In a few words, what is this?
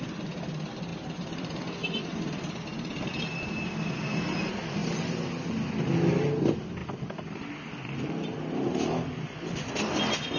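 vehicle engine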